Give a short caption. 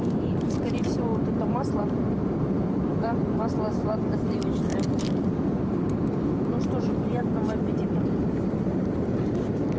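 Steady, loud airliner cabin noise in flight.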